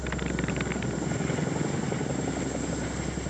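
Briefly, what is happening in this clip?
Helicopter noise.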